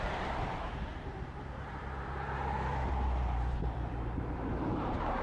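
Motor traffic passing close by on a road: engine and tyre noise swelling to its loudest about three seconds in, then easing off.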